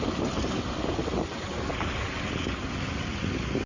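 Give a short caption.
Motorcycle or scooter riding along a road, its engine running under a rough rumble of wind buffeting the microphone.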